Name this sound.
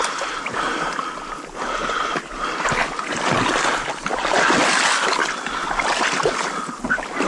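wading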